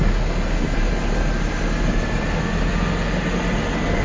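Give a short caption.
Jeep Wrangler driving a rough off-road trail: steady engine rumble with scattered knocks and rattles.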